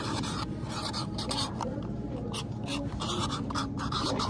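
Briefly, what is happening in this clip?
Highlighter pen writing on the cardboard backing of a Post-it pack, a run of short scratchy strokes as letters are drawn.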